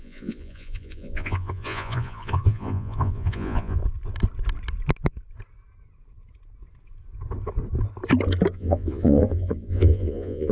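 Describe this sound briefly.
Water gurgling and sloshing, heard muffled with the microphone underwater, with scattered clicks and knocks.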